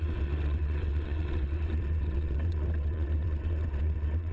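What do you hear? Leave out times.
Loud, steady wind roar buffeting a stem-mounted action camera's microphone as a road bicycle descends at high speed, a deep low rumble with no letup.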